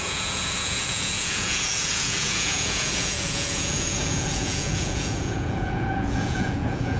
Bahnhofspl., Hameln, Germany FREIGHT TRAIN, Train Station, HAMELN - FREIGHT TRAIN, Train Station, Hameln, Germany
Passenger Train sound recorded on the train station in Hameln.
TASCAM DR100-MK3
LOM MikroUSI Microphones
Landkreis Hameln-Pyrmont, Niedersachsen, Deutschland, 24 April 2021